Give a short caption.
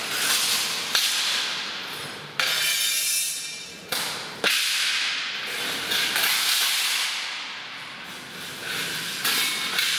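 A large burlap sheet being lifted and shaken between two people, rustling and flapping, with several sharp snaps of the cloth.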